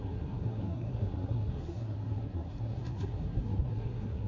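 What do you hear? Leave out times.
Car engine and road noise heard from inside the cabin: a steady, low rumble.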